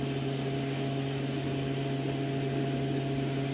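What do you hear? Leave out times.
A steady, low machine hum with a few fainter steady tones above it.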